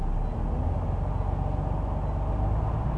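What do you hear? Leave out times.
Scania Omnicity bus's diesel engine heard from inside the passenger saloon, running as the bus drives.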